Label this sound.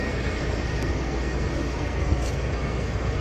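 truck engine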